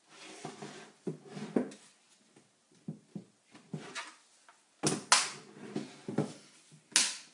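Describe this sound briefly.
Plastic snap clips of an Acer ES1-511 laptop's keyboard deck popping into the bottom case as the edges are squeezed together.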